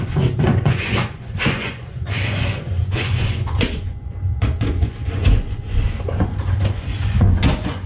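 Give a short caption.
Fish tape being fed through a wall cavity and drawn out of a hole in the drywall: repeated scraping swishes and clicks as the tape rubs and rattles against the wall.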